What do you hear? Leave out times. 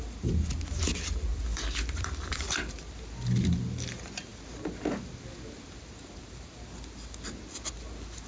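Soft modelling clay being peeled and torn out of plastic heart-shaped molds, with tearing and crinkling noises and small clicks from the plastic being handled.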